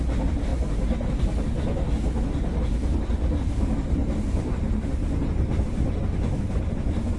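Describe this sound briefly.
Steam-hauled Nilgiri Mountain Railway train climbing a steep grade, heard from beside the coaches: a loud, steady rumble and clatter of the carriages with fast, regular clicking from the running gear.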